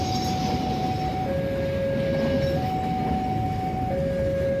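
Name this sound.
train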